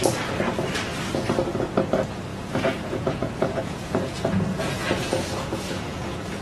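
Exam-room ambience: many pencils scratching and tapping on paper at desks, with now and then a short rustle of paper.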